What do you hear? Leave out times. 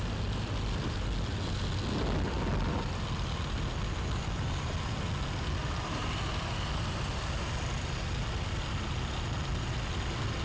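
Steady low rumble of a motorbike ride through city traffic, with its engine and road noise running under wind on the microphone.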